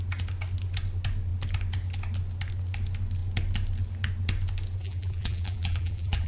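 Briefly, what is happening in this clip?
Typing on a computer keyboard: rapid, irregular keystrokes, heard faintly through a Razer Seiren Mini USB condenser microphone on its desk stand, over a steady low hum. The keystrokes stay faint because the microphone's narrow pickup and built-in shock absorber keep typing noise and desk vibration out.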